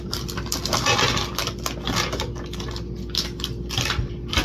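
Plastic candy wrapper crinkling and crackling as it is handled, in a run of irregular short crackles that is densest about a second in.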